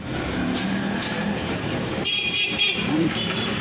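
Street sound in a lane with a horn tooting twice from a little after two seconds in, the first toot about half a second long, the second short, over background voices.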